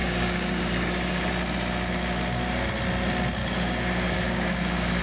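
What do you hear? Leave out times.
John Deere 110 backhoe loader's Yanmar four-cylinder diesel engine running steadily at idle.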